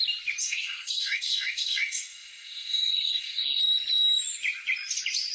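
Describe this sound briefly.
A chorus of songbirds singing: dense, overlapping high chirps, trills and short whistles with no let-up.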